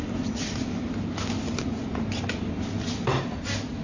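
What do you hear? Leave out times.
Paper leaflets and manuals being handled and shuffled by hand, rustling in short scrapes.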